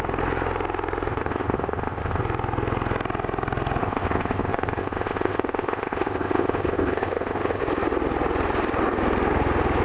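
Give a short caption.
MV-22 Osprey tiltrotor running steadily: a turbine whine with a few steady tones over the low drone of its two big proprotors.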